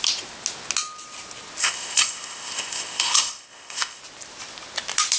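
Manual PEX press tool clicking and snapping as its handles are worked to press a Viega fitting onto PEX pipe: a string of sharp clicks at irregular intervals, the loudest about two and three seconds in, some followed by a faint brief ring.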